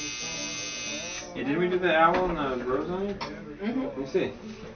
Raw Power Tattoo - Under the Needle
15 October, 21:15